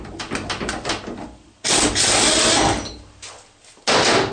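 Handheld power tool spinning bolts out of a power steering pump's back cover: one run of about a second near the middle and a shorter one near the end.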